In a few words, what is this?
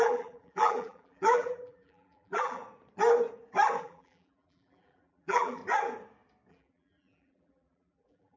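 dog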